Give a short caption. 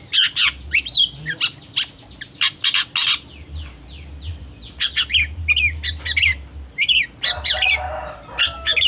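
Long-tailed shrike (cendet) singing actively: quick, irregular runs of short, sharp, high chirps and calls with brief pauses between them.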